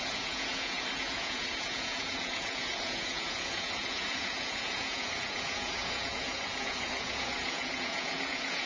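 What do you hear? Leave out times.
Band sawmill cutting through a large teak log: a steady mechanical running noise with an even high whine from the blade in the wood.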